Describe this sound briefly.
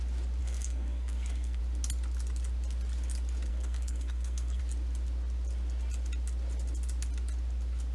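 Typing on a computer keyboard.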